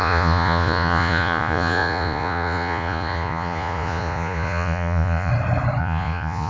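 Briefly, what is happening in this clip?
New Holland 8070 combine harvester running steadily as it harvests wheat, its engine and threshing machinery making a continuous low drone that slowly grows fainter.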